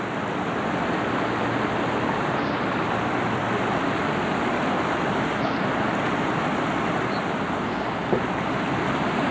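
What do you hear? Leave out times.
Shallow creek water running steadily over a gravel bed.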